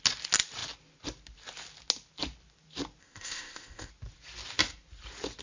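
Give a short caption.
Hands kneading, pressing, folding and stretching a large glossy slime, giving an irregular run of sticky clicks, pops and crackles with squishing between them.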